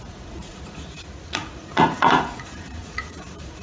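Wooden rolling pin rolling out a puri on a rolling board, knocking sharply against the board three times around the middle, with a fainter tap a second later.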